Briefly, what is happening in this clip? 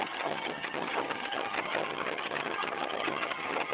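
Hail pelting a car's roof and windshield, heard from inside the cabin as a dense, unbroken clatter of small impacts.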